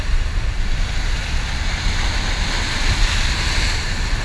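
Strong wind buffeting the microphone with a steady low rumble, over surf washing across rocks. A wave rushes in more loudly about two seconds in, and there is a brief sharp sound right at the start.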